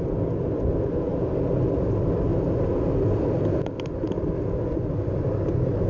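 Steady low wind rumble over the microphone of a camera on a moving bicycle, with a few faint clicks about three and a half seconds in.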